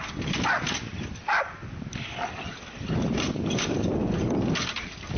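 Pit bull barking in short, repeated barks while tugging at a push lawn mower's front wheel, with a low rumble for about a second and a half in the middle.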